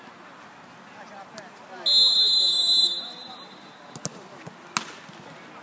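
A referee's whistle blown once, a shrill steady blast lasting about a second, followed by two sharp kicks of a football, with voices faint underneath.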